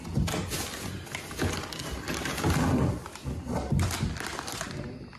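Plastic packaging rustling and crinkling as bagged parts are handled and lifted out of a cardboard box, with a few soft knocks. It dies down near the end.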